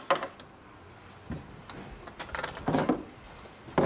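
Handling sounds: a sharp knock about a third of a second in, then faint rustling and soft bumps as a mesh filter bag is lowered by its strap into a suction tank.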